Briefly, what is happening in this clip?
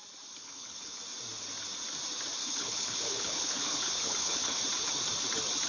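Live-steam Gauge 3 model of an LMS Stanier 'Black Five' 4-6-0 standing with steam hissing steadily.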